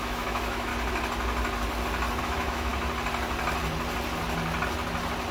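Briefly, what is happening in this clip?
Electric room fan running, a steady hum with a constant low tone.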